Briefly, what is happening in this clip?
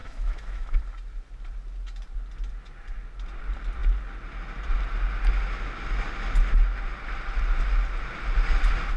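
Mountain bike descending a rough trail, heard from a camera on the bike or rider.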